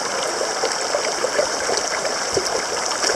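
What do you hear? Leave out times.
Steady rush of a rocky mountain stream.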